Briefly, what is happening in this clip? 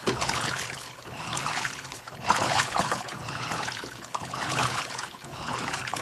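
Electrolux LTM15 top-load washing machine agitating a load in its wash cycle.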